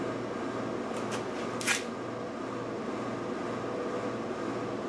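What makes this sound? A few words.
machine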